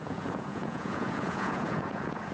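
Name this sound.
car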